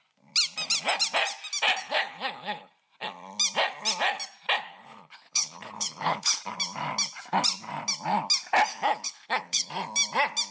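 Jack Russell terrier growling while biting and tugging a rubber squeaky toy held in a hand, the toy squeaking rapidly and over and over as it is chewed. There is a brief pause near the start and another about two and a half seconds in.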